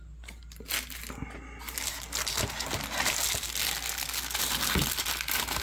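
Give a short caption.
Clear plastic packaging crinkling and rustling as hands work it out of a box tray.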